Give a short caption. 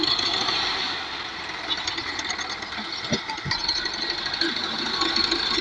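Belarus MTZ-50 tractor's four-cylinder diesel engine running under load as its front blade pushes soil. The sound is steady.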